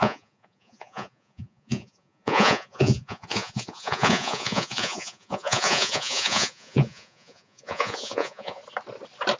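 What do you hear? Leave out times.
Football trading cards and their packaging being handled close to the microphone: repeated, irregular bursts of rustling, sliding and crinkling.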